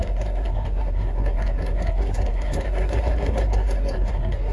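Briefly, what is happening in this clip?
Humvee's V8 diesel engine running with a rapid, hard knocking: rod knock from a bottom end run with no oil pressure.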